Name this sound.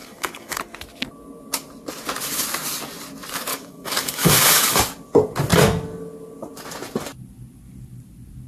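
rustling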